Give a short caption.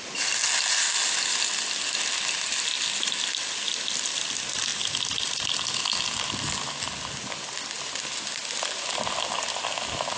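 A beer can's pull tab snapping open with a couple of small clicks.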